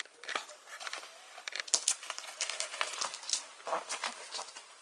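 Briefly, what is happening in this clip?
A flurry of light clicks, taps and crinkly rustles: a cat scrabbling and batting at a dental chew on a vinyl floor.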